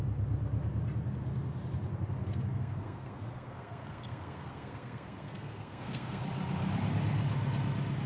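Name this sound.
car engine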